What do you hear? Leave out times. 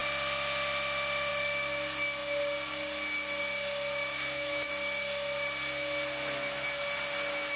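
Align T-Rex 600 electric RC helicopter hovering: its electric motor and drive whine steadily at a constant pitch over the whir of the rotor blades.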